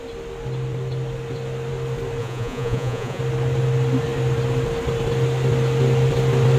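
A steady high-pitched hum, with a fainter low hum that comes and goes, over a soft hiss that grows louder from about halfway through.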